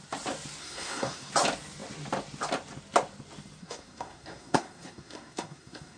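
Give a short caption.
Metal spoon stirring and scraping sautéing onions and tomatoes in a metal kadai: repeated sharp clinks of spoon on pan over a faint sizzle.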